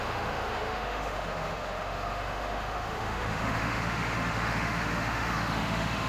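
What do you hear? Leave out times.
Same Argon 80 tractor's diesel engine running on the move.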